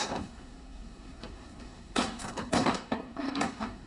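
Ratchet clicking in short strokes as it tightens the 10 mm bolts holding a car door's window regulator. There is one burst at the start, then a pause of about two seconds, then three more quick bursts.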